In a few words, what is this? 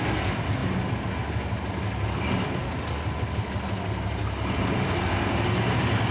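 bus engine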